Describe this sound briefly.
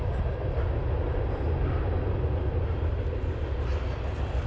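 Cyclocross bike being ridden over wet grass and mud, its tyres and drivetrain running under a steady low wind rumble on the microphone.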